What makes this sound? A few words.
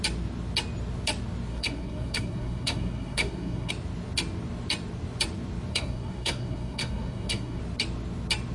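clock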